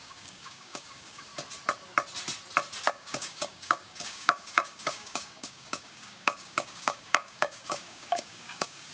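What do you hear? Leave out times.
Long wooden pestle pounding chopped lemongrass in a wooden mortar.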